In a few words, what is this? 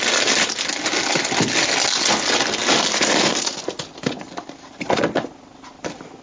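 plastic bag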